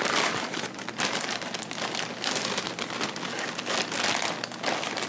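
A clear plastic bag crinkling as it is handled and opened by hand, in an irregular run of crackles.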